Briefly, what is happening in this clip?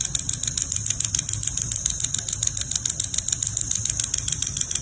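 Cordless endodontic motor with a contra-angle handpiece driving a rotary file in forward reciprocating mode (150° forward, 30° back): a high whine that pulses rapidly and evenly as the file switches direction.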